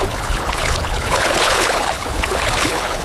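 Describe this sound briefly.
Water running in a shallow stream, a steady rush that rises and falls irregularly.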